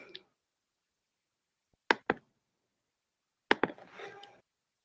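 Computer mouse clicking while another presentation file is being opened: two pairs of short clicks, about two seconds in and again about a second and a half later, with silence around them.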